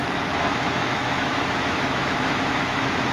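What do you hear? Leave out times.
Heavy diesel truck engines idling steadily.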